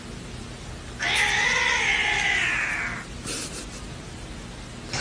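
A cat meowing once: a single drawn-out meow of about two seconds that drops a little in pitch at the end.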